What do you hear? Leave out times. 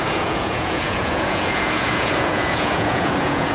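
Jet airliner engines.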